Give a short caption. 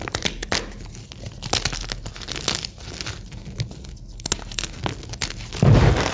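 Hands crushing and crumbling chunks of Plain Jane gym chalk.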